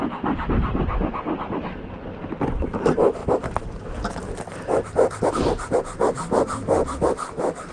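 Rapid rhythmic scraping and rubbing from a bee smoker being handled, about five strokes a second, starting about two and a half seconds in and growing stronger in the second half.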